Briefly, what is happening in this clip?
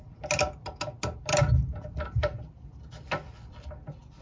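Handling noise of a toilet bidet T adapter being fitted by hand: scattered sharp plastic-and-metal clicks and rubbing as its plastic nut is threaded onto the fill valve under the tank, with a few low knocks.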